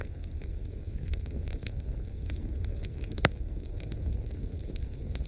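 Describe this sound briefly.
Night-time nature ambience.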